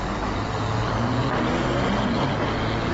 Soundscapes > Urban
A high-elevation daytime city ambience recorded from the 12th-floor balcony in Batumi. Features dense urban traffic with buses, scooters, and continuous car movement. Bright, energetic, modern city soundscape. If you’d like to support my work, you can get all my ambience recordings in one pack on a pay-what-you-want basis (starting from just $1). Your support helps me continue creating both free and commercial sound libraries! 🔹 What’s included?
balcony, Batumi, buses, cars, city, daytime, Georgia, noise, scooters, street, town, traffic, urban